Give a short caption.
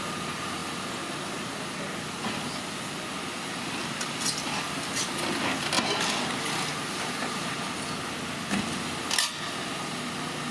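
Long-reach demolition excavator running steadily, with a thin steady whine, as its hydraulic crusher jaw breaks up a concrete building.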